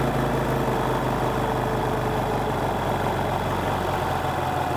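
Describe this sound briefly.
Motorcycle engine running while riding in traffic, picked up by an external microphone mounted under the seat, so the engine comes through with little wind noise. The engine note rises and falls gently with the throttle.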